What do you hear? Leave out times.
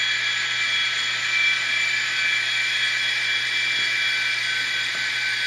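Several N scale diesel locomotives' ESU sound decoders playing steady sampled diesel engine sound through their tiny onboard speakers. Most of the sound sits high, with little low end.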